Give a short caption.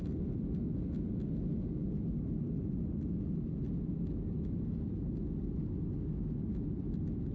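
Steady low rumble of a Boeing 737-800's CFM56-7B jet engines and airflow, heard from inside the passenger cabin.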